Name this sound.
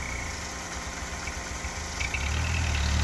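truck engine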